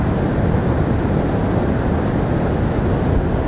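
A mountain creek rushing in whitewater over and between boulders, a loud, steady noise of water.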